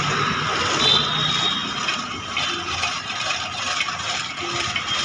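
Jagadhri domestic sewing machine run by an electric motor, stitching cloth at a steady speed, its needle and feed mechanism working in a fast even rhythm.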